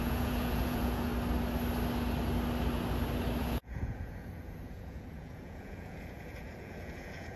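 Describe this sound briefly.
A large truck's engine running steadily with a low hum.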